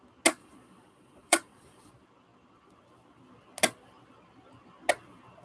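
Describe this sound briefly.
Five sharp, irregularly spaced clicks as an X-Acto craft knife cuts away the waste around a rubber stamp carving block on a self-healing cutting mat, over quiet room hiss.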